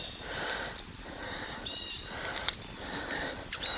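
Steady outdoor background noise, an even high hiss over a low rumble, with a couple of faint short clicks near the end.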